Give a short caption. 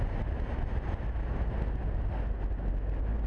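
Audi TT-S's turbocharged four-cylinder engine and exhaust, driving at speed, with a steady low rumble under wind and tyre noise on an outside-mounted camera.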